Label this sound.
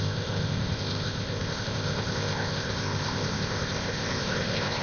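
lawn mower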